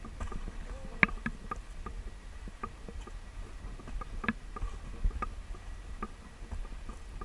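Dog sled running over packed snow: irregular sharp knocks and creaks from the sled over a low steady rumble.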